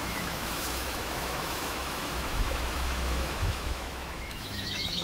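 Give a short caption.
A songbird singing outdoors.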